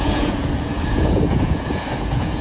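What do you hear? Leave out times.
Long container freight train passing through.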